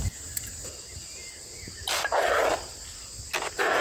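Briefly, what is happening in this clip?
Water boiling in a large aluminium pot as dry rice is poured in, under a low rumble.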